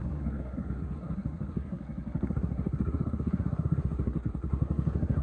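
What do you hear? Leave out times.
A 125 cc single-cylinder motorcycle engine running under throttle with regular firing pulses.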